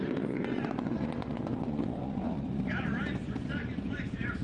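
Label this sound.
motorcycle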